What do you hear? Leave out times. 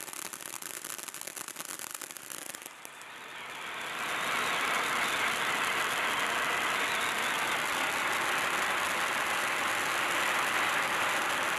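Standard Fireworks Peacock Fountain, a ground fountain firework, burning.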